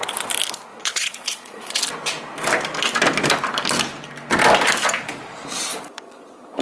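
A front door being unlocked and opened by hand: a run of metal clicks and rattles from the lock and handle, with a louder clack about four and a half seconds in.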